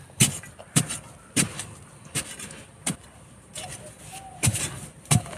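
A long-handled metal digging tool stabbing into dry, stony soil, about seven sharp strikes, roughly one every half-second to second with a short pause in the middle.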